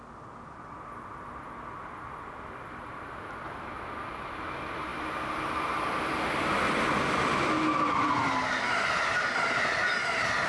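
Amtrak passenger train hauled by a Siemens ACS-64 electric locomotive approaching at about 80–85 mph and passing close by. Its rumble and rail hiss grow steadily louder, the pitch drops as the locomotive goes past about seven seconds in, and then the coaches rush by with loud, steady wheel-on-rail noise.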